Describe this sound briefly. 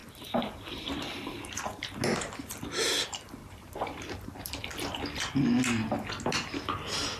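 People eating spicy ramen: long noisy slurps of noodles, chewing, and forks clicking and scraping on ceramic plates.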